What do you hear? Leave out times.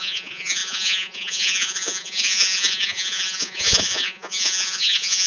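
Budgerigar chicks giving harsh, raspy begging squawks in quick succession, the food-begging calls of nestlings being fed by an adult budgie.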